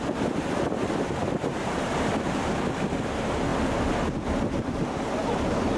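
Wind buffeting the microphone on the deck of a moving harbour cruise boat, over the wash of choppy water along the hull; a loud, unbroken rush with an uneven low rumble.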